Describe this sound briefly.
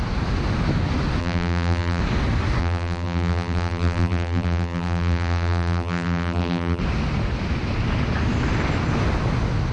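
Loud, steady wind buffeting the action camera's microphone as the rider flies and skis fast down the slope under his speedriding wing, a dense rushing roar with no letup.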